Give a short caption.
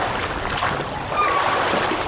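Oars of a small folding tender dipping and splashing in calm water as it is rowed, in repeated swells of splashing.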